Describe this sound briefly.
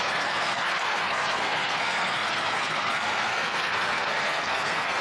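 Steady rain, an even hiss of many small drops that holds at one level throughout.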